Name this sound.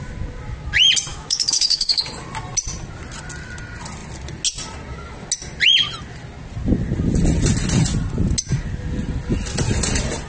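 lovebird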